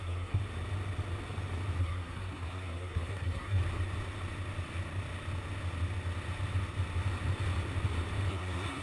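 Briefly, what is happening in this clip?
Go-kart engine running steadily as the kart laps the circuit, heard onboard as a loud, even low drone under a constant rush of noise.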